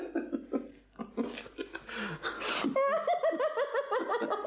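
People laughing: scattered chuckles and a sharp breath, then about three seconds in a loud, rhythmic ha-ha-ha laugh at about five pulses a second.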